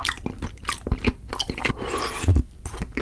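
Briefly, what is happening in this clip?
A person biting and chewing grape-sized round treats pulled off a skewer. It is a dense, continuous run of sharp crunching clicks.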